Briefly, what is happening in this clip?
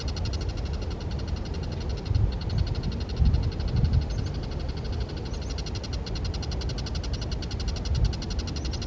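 Bull-headed shrike calling: a long, rapid chattering rattle of evenly repeated harsh notes.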